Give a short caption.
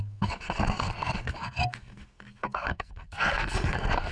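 Bedding rustling and scraping close to the microphone in long bursts as someone shifts in bed and handles the camera, with many small knocks and clicks.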